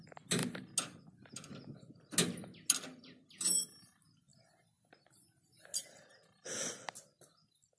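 Irregular metal clanks and clicks from the drive chain and sprocket at the end of a combine harvester's header reel being worked by hand, one ringing briefly about three and a half seconds in. The chain adjustment is jammed with rust.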